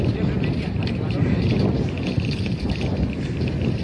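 Wind rushing over a phone's microphone as it films from alongside moving bicycles on a road, a steady noisy rumble with faint voices under it.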